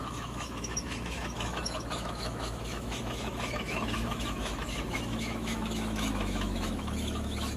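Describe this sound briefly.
Crawler bulldozer's diesel engine running under changing load, its note shifting several times, with metallic squeals and frequent clanks from the machine working.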